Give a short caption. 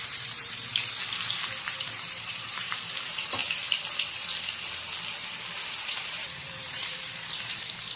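Masala-coated fish steaks shallow-frying in hot oil in a pan: a steady sizzle with scattered small crackles as the pieces are laid in.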